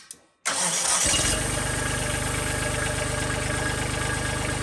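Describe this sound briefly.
A few scattered clicks and knocks.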